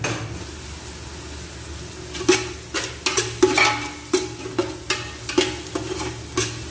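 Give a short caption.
Utensil stirring chopped onion and garlic sautéing in oil in an aluminium pot, scraping and knocking against the pot's side in a quick repeated rhythm.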